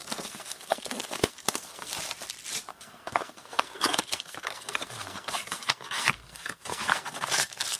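Plastic wrapping crinkling and tearing in the hands as a blaster box of football trading cards is unwrapped and opened: a dense, uneven run of crackles and rustles.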